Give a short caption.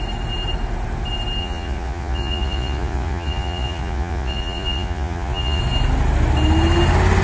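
Heavy diesel engines of a crawler bulldozer and a UD Nissan concrete pump truck running steadily.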